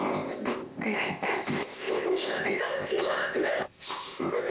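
Men with mouths full of water stifling laughter through closed lips, then spluttering as one of them bursts and sprays the water out near the end.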